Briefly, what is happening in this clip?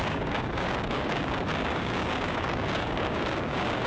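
Utility boat's engine running steadily and loud while underway, with wind buffeting the microphone.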